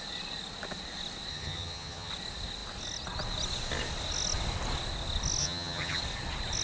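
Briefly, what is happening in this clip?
Steady high-pitched drone of an insect chorus, crickets.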